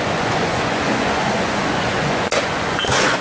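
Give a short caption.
Steady rush of flowing water.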